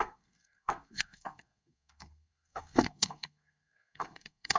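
Carburetor on a Kawasaki V-twin small engine being rocked back and forth by hand to break it loose from the intake: scattered short metallic clicks and knocks in small clusters.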